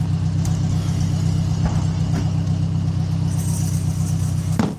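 A vehicle engine idling steadily close by, with a single sharp bang near the end.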